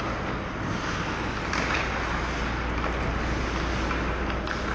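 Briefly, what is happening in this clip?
Pickup ice hockey on an indoor rink: a steady low hum and the hiss of skates, broken by about six sharp clacks of sticks and puck.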